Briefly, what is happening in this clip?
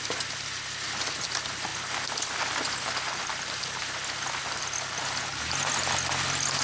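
Car engine running steadily while driving over a gravel dirt track, with scattered ticks and crunches from stones under the tyres.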